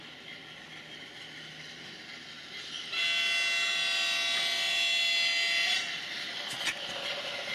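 Sound-equipped model of an Indian Railways WDG-4P diesel locomotive sounding its multi-tone horn once for about three seconds. Its recorded diesel running sound continues steadily underneath, with a short click near the end.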